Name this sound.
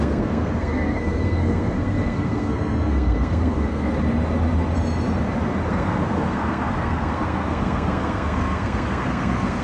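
tram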